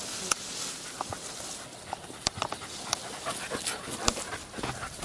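Dogs panting as they are led up in harness, with several short sharp clicks scattered through.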